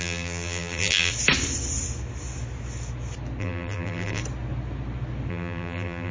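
Plastic piping bag crinkling and rustling in the hand as it is squeezed to pipe icing, with two sharp clicks about a second in, over a steady low hum.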